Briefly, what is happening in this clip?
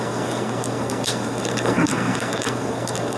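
Pliers clicking and scraping against the plastic base of an LED bulb while trying to pull out its driver, which is set fast in potting compound. It comes as a few scattered sharp clicks.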